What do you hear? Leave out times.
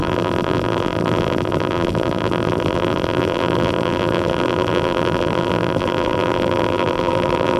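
Steady mechanical hum of aquarium filter pumps, with several held tones.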